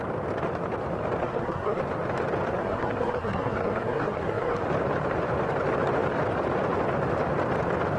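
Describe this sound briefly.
Steady rain falling, a muffled, even hiss without distinct drops, slowly growing louder.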